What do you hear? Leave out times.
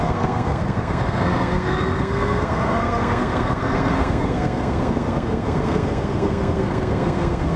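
Onboard sound of a motorcycle lapping a race track: wind rush over a steady engine note.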